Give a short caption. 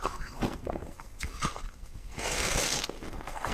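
Foam ice (airy frozen ice) bitten and chewed close up.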